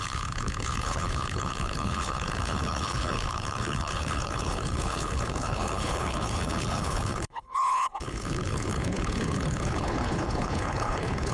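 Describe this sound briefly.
Wind buffeting the microphone as a steady low rumble.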